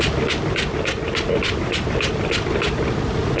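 Fine-mist pump spray bottle of rose water face mist, spritzed again and again in quick succession, about three or four short sprays a second, with a brief pause near the end.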